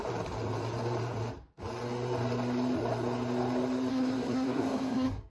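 Electric blender motor run in pulses, crushing ice and frozen fruit: a steady hum starts shortly after the beginning and stops after about a second and a half. It starts again for about three and a half seconds, cuts off, and starts once more near the end.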